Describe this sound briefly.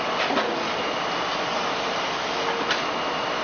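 Gravel sub-base sliding and pouring out of a raised dump truck body over the steady running of heavy engines. Loud and continuous, with a faint steady high whine and a few sharp clicks of stones.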